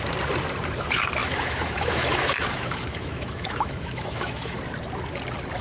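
Water trickling and lapping among wet stones at the shoreline. A few sharp crunches or knocks of stone and shingle come through it, the loudest about a second in.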